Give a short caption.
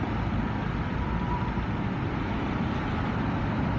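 Motor scooter's engine running at low speed in slow, dense city traffic, blended with steady road and traffic noise.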